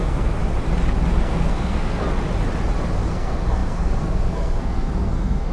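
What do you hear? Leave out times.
Steady rushing noise of wind and water, deep and even throughout.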